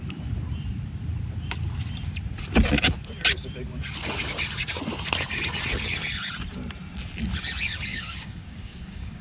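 A bass hitting a topwater soft-plastic frog and being hooked: sharp knocks about two and a half to three and a half seconds in at the hookset, then the hooked fish splashing and thrashing at the surface for a few seconds, with a second bout of splashing near the end.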